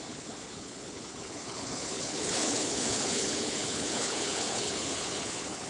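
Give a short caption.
Ocean surf breaking and washing over rocks.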